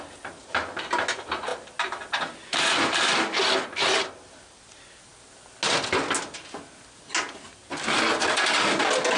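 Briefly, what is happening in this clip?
A cordless driver run in short bursts on dryer sheet metal, with the metal panel and the drive motor assembly clanking and scraping as they are worked apart.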